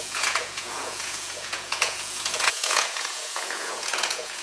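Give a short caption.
Flat microfiber spray mop swishing back and forth over a tile floor in repeated short strokes.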